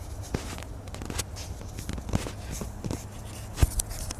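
A puppy digging and nosing in shallow snow: quiet, irregular crunches and scrapes, with a few sharper clicks.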